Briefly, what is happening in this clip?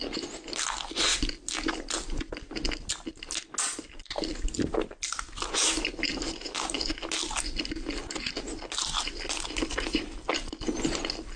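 A person biting into and chewing cream puffs close to the microphone, the crisp choux pastry shells crunching in many short, irregular bites and chews.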